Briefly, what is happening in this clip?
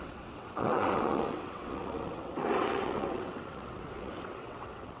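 Steady low hum of a boat's engine under wind and sea noise.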